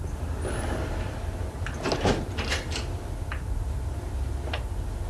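A steady low hum with a few scattered soft knocks and clicks, the clearest cluster about two seconds in, then a brief rustling burst near the end.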